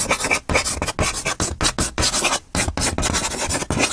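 Chalk writing on a chalkboard: a quick, irregular run of short scratchy strokes.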